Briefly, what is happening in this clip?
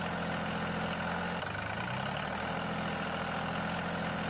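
Diesel tractor engine running steadily at idle.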